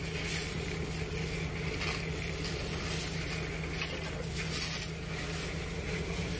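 Steady drone of a tuna purse seiner's engine and deck machinery with a constant low hum, mixed with water rushing in the wake, as the purse seine net pays out over the stern.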